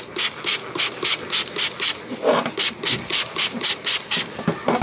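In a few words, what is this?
sandpaper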